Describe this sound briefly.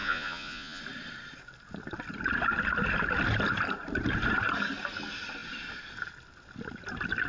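Scuba diver's regulator breathing heard underwater.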